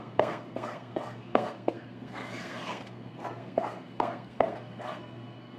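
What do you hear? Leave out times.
Metal spoon stirring flour into thick batter in a stainless steel bowl: soft scraping and swishing, broken by sharp clinks of the spoon against the side of the bowl.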